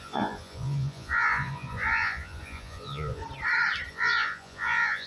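Birds calling faintly: a series of short, repeated calls about every half second, coming in runs with a pause near the middle.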